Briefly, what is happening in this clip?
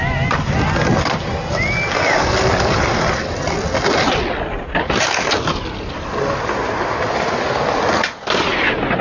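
Skateboard wheels rolling on concrete, broken by sharp clacks of the board popping and landing.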